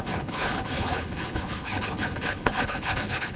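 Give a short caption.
Pencil drawing on paper: quick, scratchy sketching strokes.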